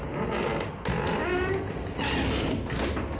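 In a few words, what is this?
knock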